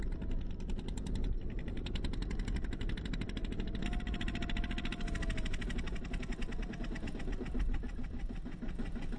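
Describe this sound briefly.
Two-wheel walking tractors' single-cylinder diesel engines chugging steadily as they pull loaded trailers through a harvested paddy field.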